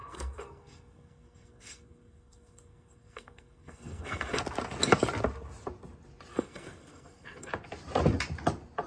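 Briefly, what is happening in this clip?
Plastic housing parts of a Honeywell space heater clunking and scraping together as the tower is fitted back onto its base.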